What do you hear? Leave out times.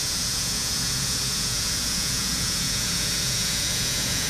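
Datron M8Cube CNC mill's high-speed spindle running steadily, a constant high-pitched hiss and whine with a low hum beneath.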